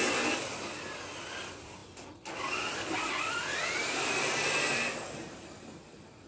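Traxxas TRX-4 RC crawler's electric motor and gears whining as it pushes through deep snow. The whine is loudest at the start, cuts out briefly about two seconds in, then climbs in pitch as the throttle comes back on, and fades near the end.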